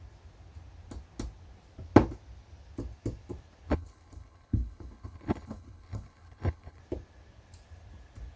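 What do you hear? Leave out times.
Irregular light clicks and taps of a Ford F350 fuse box's plastic parts being handled and clipped together during reassembly, with four louder knocks spread through.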